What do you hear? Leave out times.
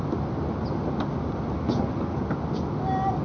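Steady outdoor background rumble of distant road traffic, with a few faint short high chirps over it.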